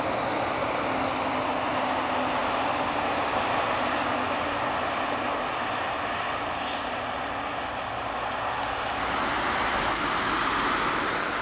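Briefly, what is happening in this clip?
Diesel railcar engine running under power as the single-car train draws away along the track, a steady mechanical noise whose engine note shifts now and then.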